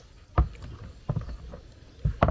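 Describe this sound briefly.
Irregular dull knocks and thuds.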